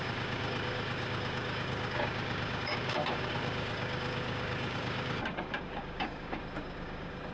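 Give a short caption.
A compact tractor's engine idling steadily.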